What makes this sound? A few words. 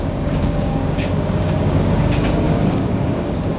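bus engine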